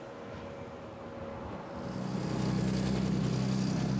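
A heavy diesel truck engine, a cab-over prime mover hauling a tipper trailer, comes in about halfway through and grows into a loud, steady low rumble. It is working under load, putting out black exhaust smoke as it pulls through a turn.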